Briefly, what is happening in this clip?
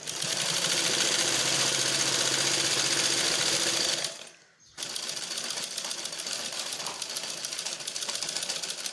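Domestic sewing machine running as it stitches a seam through blouse fabric.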